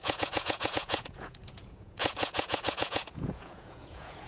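Airsoft rifle firing two bursts, each about a second long, at roughly nine shots a second, with a pause of about a second between them.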